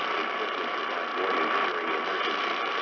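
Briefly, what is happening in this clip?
Crackly static and noise from a weak AM broadcast station at 1110 kHz coming through a portable radio's speaker.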